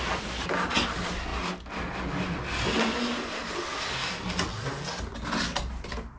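Cardboard packaging rubbing and scraping as an inner box is slid out of an outer box and its flaps are pulled open, with a few light knocks.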